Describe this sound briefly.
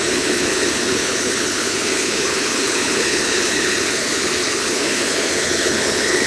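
Shark Apex Powered Lift-Away DuoClean upright vacuum with Zero-M brush roll running while pushed over a low-pile area rug: a loud, steady rush of suction with a high whine that drifts a little in pitch.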